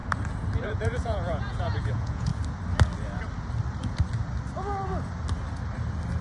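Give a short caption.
Outdoor ambience at a sand volleyball court: scattered distant voices over a steady low rumble, with a few sharp isolated slaps of the kind a volleyball makes when struck.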